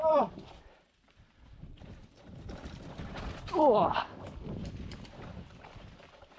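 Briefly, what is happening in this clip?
Mountain bikes rolling fast over a dirt trail, with uneven tyre noise and the rattle and knock of the bikes over rough ground.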